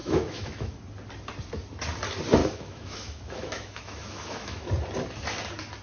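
Handling noises from a cardboard box and packaged dog treat bags being moved about on the floor: rustling with a few knocks, the loudest about two and a half seconds in.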